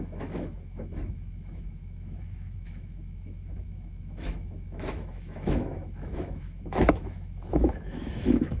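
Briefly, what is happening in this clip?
Irregular knocks, bumps and handling noises of a person moving about and fetching things off-camera.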